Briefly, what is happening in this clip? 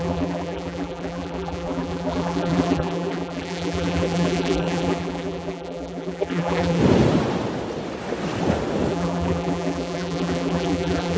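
Ocean surf: waves washing in.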